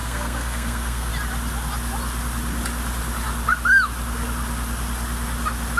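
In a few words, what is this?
rushing water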